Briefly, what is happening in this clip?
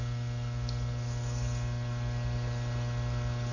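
Steady electrical mains hum: a constant low buzz with a ladder of higher overtones.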